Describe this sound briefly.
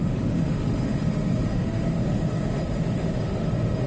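Bell 206B3 JetRanger helicopter in cruise flight, heard from inside the cabin: a loud, steady drone of the main rotor and Allison 250 turboshaft, with a steady whine riding over it.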